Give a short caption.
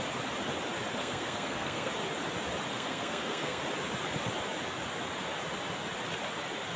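Mountain stream rushing over boulders, with a waterfall pouring behind it: a steady, even rush of white water.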